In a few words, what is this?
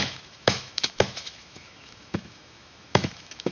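machete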